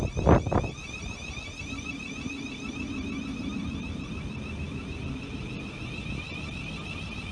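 Siemens Desiro City Class 707 electric multiple unit pulling away from a platform, its traction equipment giving a steady electric whine over a low hum. Wind buffets the microphone for about the first second.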